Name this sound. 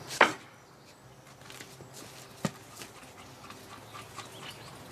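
scrubbing brush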